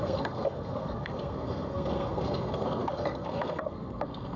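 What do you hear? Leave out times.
Wind buffeting the microphone of a camera on a moving bicycle, a steady rushing noise, with scattered clicks and rattles from the bike riding over the path.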